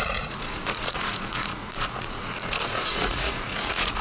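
Clear plastic bags rustling and crinkling as plastic model-kit sprues are slid into them by hand, with a sharp click just after the start.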